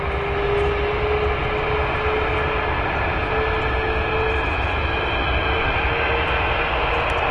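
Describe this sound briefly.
Airbus A340-541's four Rolls-Royce Trent 500 turbofans running at low taxi power: a steady rumble with an engine whine that edges up slightly in pitch.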